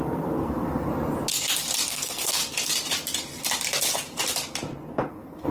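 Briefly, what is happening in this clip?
Clear plastic wrapping being crinkled and peeled off a roll of craft tape.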